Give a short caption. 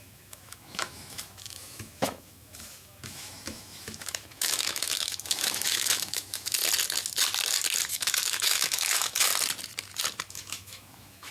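Trading cards and a foil card-pack wrapper being handled: scattered clicks and taps.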